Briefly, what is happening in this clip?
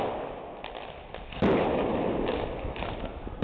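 Fireworks display.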